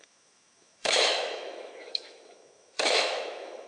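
Revolver shots fired in slow, deliberate succession: one about a second in, another about two seconds later, and a third right at the end, each sharp report followed by a fading echo.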